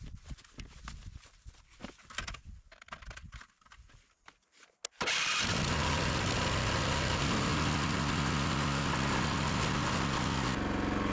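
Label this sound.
engine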